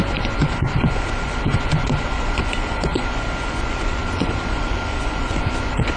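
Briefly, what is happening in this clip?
Computer keyboard being typed on.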